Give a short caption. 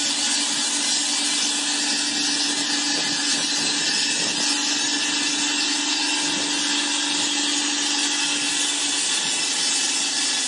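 Stone block cutting machine's large circular saw blade wet-cutting through a rough stone block.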